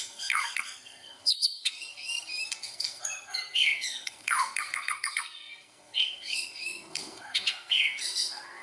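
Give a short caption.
White-rumped shama (murai batu) singing: varied, clear whistled phrases broken by short pauses. These are mixed with fast runs of rapidly repeated notes (trotol).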